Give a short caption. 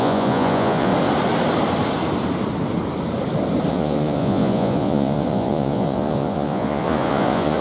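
Ocean surf: waves breaking and washing up a sandy beach in a steady rush that swells and eases.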